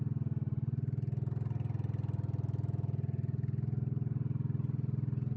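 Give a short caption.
Outrigger boat's engine running steadily under way, a loud, fast, even chugging.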